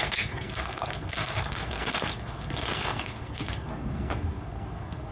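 Crinkling of a printed plastic wrapper bag as a bath ball is pulled out of it, loudest at first, then thinning into a few scattered crackles that fade away.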